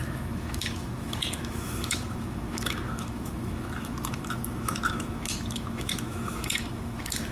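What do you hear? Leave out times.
Chewing gum close to the microphone: a steady run of irregular sharp clicks and smacks.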